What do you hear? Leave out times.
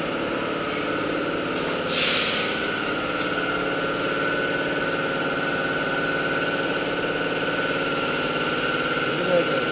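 Compressed-air paint spray gun hissing steadily as it sprays paint onto car body panels, over a steady mechanical hum.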